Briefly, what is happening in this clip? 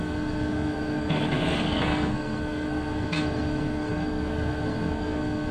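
Cabin of a battery-electric city bus standing in traffic: a steady electrical hum made of several fixed tones.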